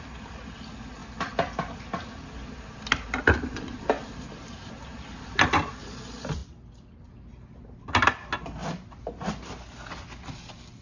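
Tap water running into a sink while plastic lens trays and an eye model are rinsed, with knocks and clatters of the plastic pieces against the basin. The water stops a little past halfway, and more clatters follow as the pieces are handled.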